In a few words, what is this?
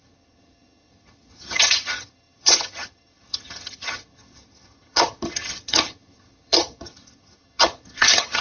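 slime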